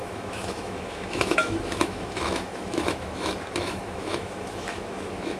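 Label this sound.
chewing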